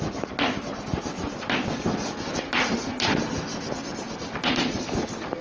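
Chalk writing on a chalkboard: soft scratching strokes broken by irregular sharp taps as the chalk strikes the board.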